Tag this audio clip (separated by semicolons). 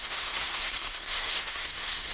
Dry; Flowers; Crunch; Break